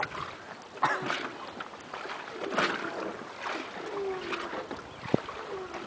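Water splashing and lapping close to the microphone in irregular bursts, with wind gusts, as a kayak is out on choppy open water.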